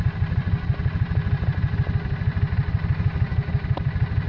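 A vehicle's engine idling steadily: a fast, even, low throb.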